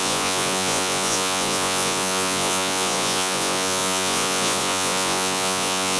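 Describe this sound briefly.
Steady rain: an even hiss of rainfall with scattered faint drop ticks, unchanging throughout.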